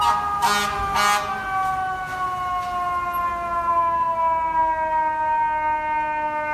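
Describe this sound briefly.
Fire engine's mechanical siren.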